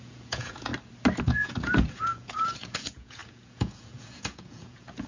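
Scattered clicks and knocks of craft tools, die-cutting plates and metal dies being handled and set down on a desk. About one and a half seconds in come four short whistled notes, each a little lower than the last.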